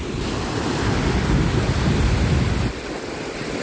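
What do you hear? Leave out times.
Small waves breaking and washing up a beach.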